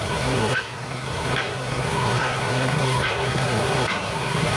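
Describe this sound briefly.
High-pressure water jet from a pressure-washer wand spraying the streetcar track bed, an even hiss over a steady low motor hum.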